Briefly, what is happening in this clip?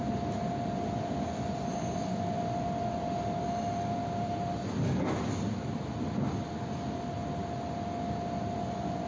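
Ivolga electric train heard from inside while running.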